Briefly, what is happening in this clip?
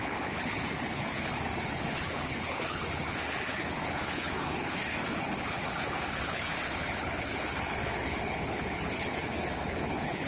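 Ocean surf breaking offshore and washing up over the wet sand in a steady rush.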